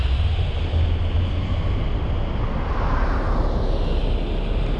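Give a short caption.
Steady driving noise from a moving vehicle: a low engine and road rumble under a broad tyre hiss on wet asphalt, with wind on the microphone.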